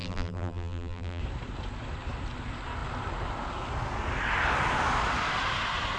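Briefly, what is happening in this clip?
Wind buffeting the microphone of a camera on a moving bicycle, heard as a steady low rush.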